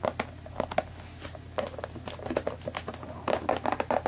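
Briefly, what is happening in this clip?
Long fingernails tapping on a cardboard box of tea bags.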